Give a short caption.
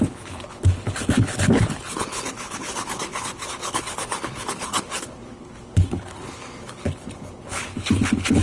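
A stiff brush scrubbing the inside lining of a leather baseball glove, back and forth, working dust and sand out of the pocket and finger stalls.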